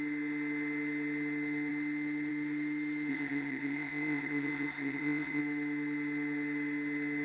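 Electric motors and propellers of an FPV aircraft running at a steady throttle, a loud droning whine whose pitch dips slightly just after the start and then holds steady.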